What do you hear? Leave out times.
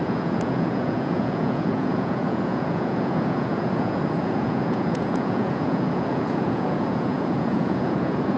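Steady roar of Manhattan street traffic heard from high above the avenue: an even, blended din with no single vehicle standing out.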